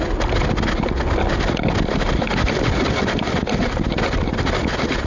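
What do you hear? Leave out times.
Steady rumbling and crackling noise on the action camera's own microphone, with many small clicks, as the camera on its broken mount rubs and knocks against whatever it rests on.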